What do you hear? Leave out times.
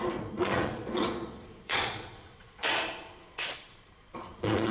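Pneumatic pop-rivet gun setting 3/16-inch rivets through a latch and aluminum diamond plate.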